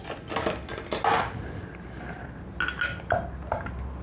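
Kitchen utensils and dishware clinking and knocking in several separate sharp strikes, with a little scraping between them, as canned tomatoes are handled for mashing.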